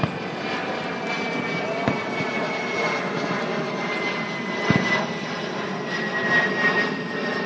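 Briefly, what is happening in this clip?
An airplane's engines passing, a steady rushing with a high whine that falls slowly in pitch. Several dull firework booms cut through it.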